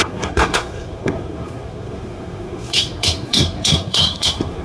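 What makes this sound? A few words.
stand mixer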